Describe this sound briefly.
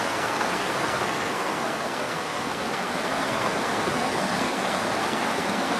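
Small mountain stream running over rocks.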